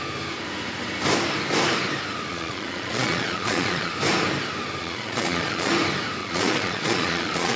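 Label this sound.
motorcycle engine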